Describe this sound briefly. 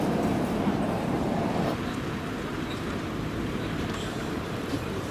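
City street traffic: vehicles passing.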